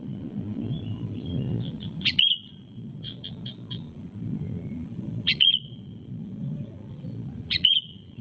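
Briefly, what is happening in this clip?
Sooty-headed bulbul (kutilang) calling.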